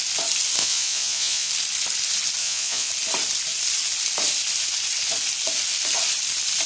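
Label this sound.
frying food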